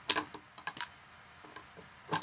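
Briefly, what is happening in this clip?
Scattered metallic clicks and taps of pliers on the bolt and nut that fix a ceiling fan's downrod to its motor housing.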